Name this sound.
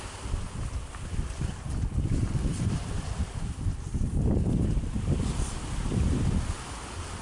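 wind noise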